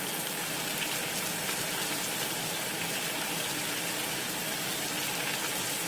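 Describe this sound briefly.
Water at a full boil in a stainless steel cooking pot on a stovetop: a steady, faint bubbling hiss.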